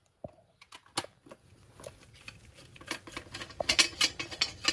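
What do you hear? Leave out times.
Gloved hands handling a small sheet-metal switch bracket and multimeter test leads.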